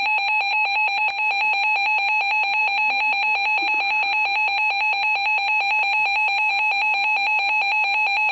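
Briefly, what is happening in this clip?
Reecom SAME weather alert radio sounding its built-in warning alarm.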